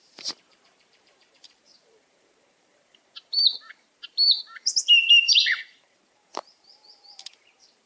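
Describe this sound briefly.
Birdsong: a songbird singing phrases of quick, evenly repeated chirps and fast trills, with silent gaps between the phrases.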